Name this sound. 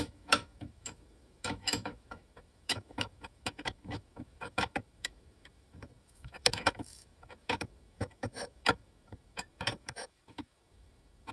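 metal parts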